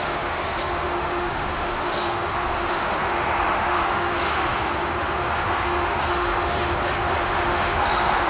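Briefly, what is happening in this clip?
Small birds chirping outdoors.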